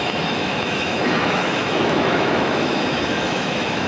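Steady, unbroken machine noise from a small automatic welding carriage running along the edge of a steel beam.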